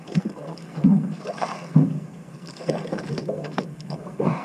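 Water slapping and splashing against a flat boat's hull in irregular knocks and splashes, over a steady low hum.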